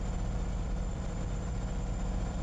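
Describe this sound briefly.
Kenworth semi truck's diesel engine running steadily, heard from inside the cab.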